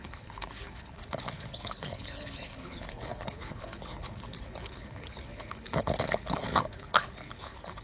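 Dog licking peanut butter off a rubber treat toy held in a hand: quick wet licks and smacking clicks, louder for a moment about five and a half to six and a half seconds in.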